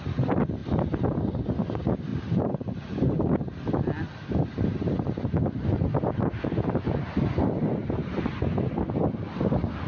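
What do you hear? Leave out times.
Wind buffeting the microphone of a camera on a moving vehicle, mixed with steady road and engine noise.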